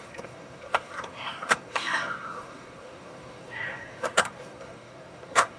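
Hands handling plastic connectors and wiring on a car engine: a scattering of sharp clicks and short scrapes.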